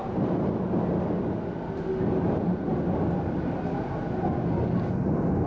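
Electric commuter train running at the station platform: a steady loud rumble with a faint whine.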